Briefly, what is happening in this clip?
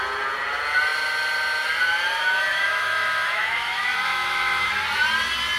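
Mini milling machine's 1 HP servo motor spindle drive running with a steady whine.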